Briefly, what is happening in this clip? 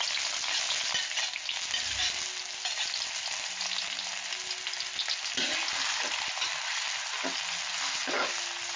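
Diced onion hitting hot oil in a steel wok and sizzling loudly at once.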